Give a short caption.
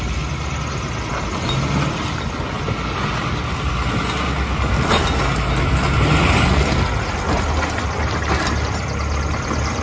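2007 Hino box truck's diesel engine running steadily as the truck is driven slowly across gravel, with a few short sharp hisses or knocks.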